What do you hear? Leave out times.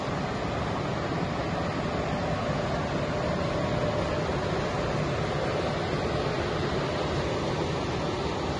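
JC-250 EPE foam sheet extrusion line running: an even rushing noise from its air blowers and drive motors, with a faint steady hum underneath.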